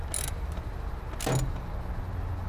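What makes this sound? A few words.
hand tool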